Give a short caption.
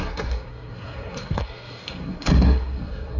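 Pair of closet doors with knob handles being pulled open.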